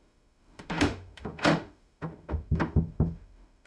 Sound effects > Objects / House appliances
Interior wooden door metal handle - Handle operation (multi-take)
Subject : Multiple takes of operating a door handle. Date YMD : 2025 04 19 Location : Indoor Gergueil France. Hardware : Tascam FR-AV2, Rode NT5 XY Weather : Processing : Trimmed and Normalized in Audacity.
2025, close, Dare2025-06A, Door, FR-AV2, handle, hinge, indoor, NT5, open, Rode, Tascam, XY